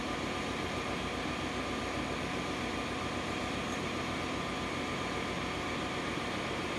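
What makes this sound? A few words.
engine room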